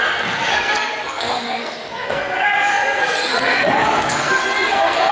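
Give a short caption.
A basketball game: a ball bouncing on a hardwood court among players' and spectators' shouts and calls, echoing in a large hall.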